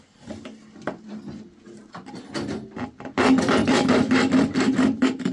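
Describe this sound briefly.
Rasping, rubbing strokes by hand.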